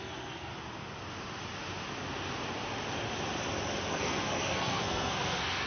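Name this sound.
wind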